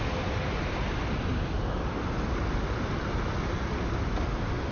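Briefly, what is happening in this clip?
Steady city traffic noise: cars passing on wet streets.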